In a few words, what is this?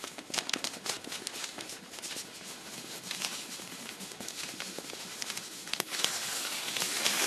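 paper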